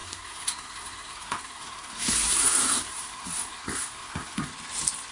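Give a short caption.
Rotary cutter slicing through fabric on a cutting mat.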